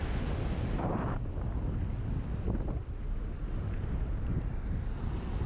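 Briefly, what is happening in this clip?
Surf breaking and washing around at a reef edge, a steady loud rush of waves with swells in loudness as sets come through, and wind buffeting the microphone.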